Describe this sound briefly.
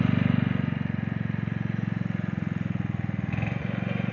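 Small engine of a vintage Springfield garden tractor running as the tractor is driven.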